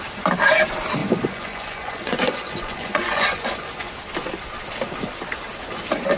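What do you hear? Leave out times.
A cleaver cutting through sausage onto a wooden cutting board.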